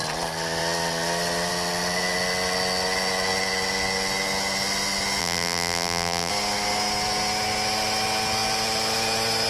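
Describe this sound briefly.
Puch Maxi moped's 50 cc single-cylinder two-stroke engine with a Proma GP exhaust, buzzing under way.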